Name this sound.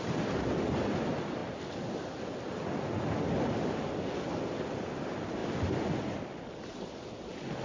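ocean waves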